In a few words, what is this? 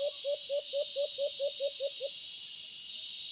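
dove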